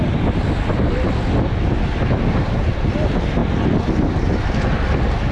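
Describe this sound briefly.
Steady wind noise buffeting the microphone of a camera carried on a bicycle riding at speed.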